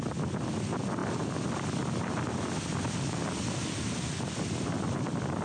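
Ocean surf breaking and washing up the shore, with wind buffeting the microphone in steady, gusty rushes.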